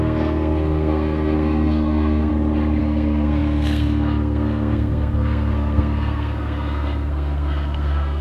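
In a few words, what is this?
engine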